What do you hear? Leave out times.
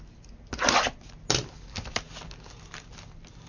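Tearing and crinkling as a sealed hobby box of trading cards is unwrapped and its cardboard lid opened, in several short rustling bursts with scattered clicks.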